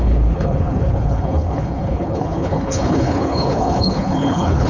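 Cabin sound of a VMZ-5298.01 Avangard trolleybus moving slowly: a steady hum with faint running tones and rattle. There is a sharp click about three seconds in and a knock near the end.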